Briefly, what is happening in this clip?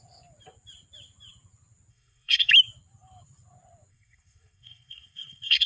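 Sooty-headed bulbul (kutilang) singing energetically.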